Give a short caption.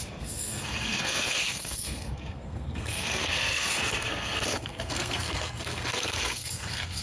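Axial Capra RC rock crawler's small electric motor and drivetrain whirring as its tires scrape and grip their way over logs and wooden boards.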